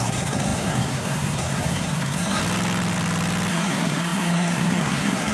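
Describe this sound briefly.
Dragster engine starting up and running loud and steady, its pitch stepping up and back down as the throttle is worked.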